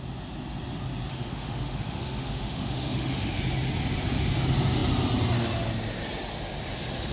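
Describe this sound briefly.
Class 66 diesel freight locomotive.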